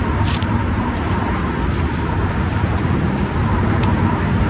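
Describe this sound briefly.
A steady low rumble with a constant hum and no speech, mechanical in character, with a few faint clicks.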